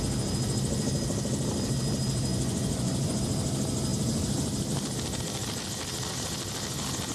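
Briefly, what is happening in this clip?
Bell 206B3 JetRanger helicopter in flight, heard from inside the cabin with the doors off: a steady rotor rumble and wind noise under a constant high turbine whine.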